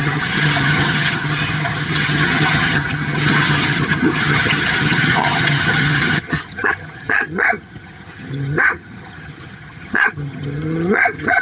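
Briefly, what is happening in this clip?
A steady rushing background noise for most of the time, which cuts off abruptly.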